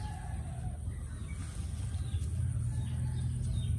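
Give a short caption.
Chickens clucking in the background, a few short calls spaced out.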